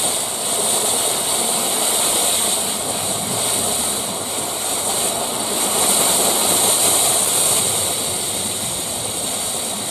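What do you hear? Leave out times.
Ground fountain firework spraying sparks.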